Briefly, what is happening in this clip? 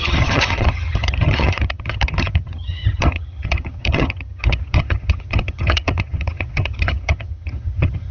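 Irregular knocks, scuffs and thumps close to a helmet camera's microphone as the rider moves about on the pavement after coming off the motorcycle; no engine is running.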